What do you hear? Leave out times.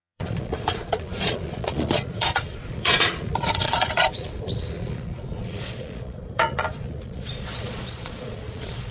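Camp cookware and utensils being handled: scattered clinks, taps and knocks.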